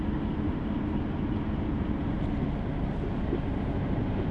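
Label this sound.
diesel locomotive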